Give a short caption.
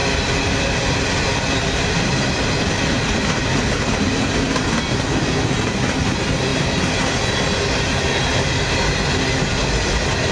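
CSX freight train of open-top hopper cars rolling steadily past at trackside: the continuous noise of steel wheels on the rails and the passing cars.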